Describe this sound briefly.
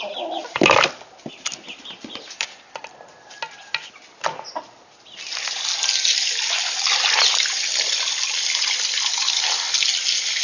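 A knife chopping raw chicken on a wooden board.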